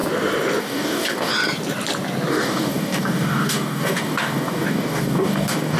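People eating rice and fish curry by hand from steel plates: fingers mixing and scooping food against the metal make scattered light clicks and scrapes, with chewing.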